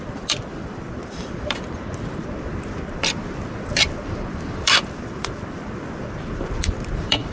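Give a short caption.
A metal utensil clinking and scraping against a metal cooking pot as spaghetti is stirred and lifted, in sharp irregular clicks over a steady low background hiss.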